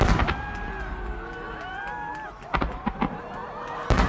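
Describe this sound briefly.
Aerial firework shells bursting.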